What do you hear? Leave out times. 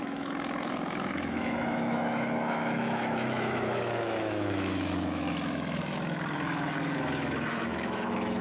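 Propeller engine of an aerobatic biplane running at high power overhead.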